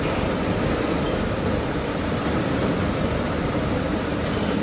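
Lathe running under a hydraulic copy-turning attachment, the tool cutting a metal workpiece in the spinning chuck: a steady, even machining noise.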